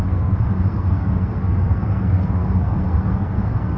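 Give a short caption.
Steady low hum with a faint, rapidly pulsing high-pitched trill running through it.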